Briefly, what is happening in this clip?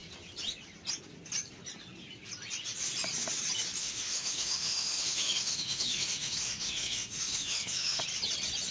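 Many small birds chirping together in a dense, high-pitched chatter that thins out and swells again.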